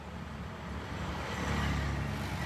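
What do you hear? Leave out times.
Road traffic passing close by: motor scooters.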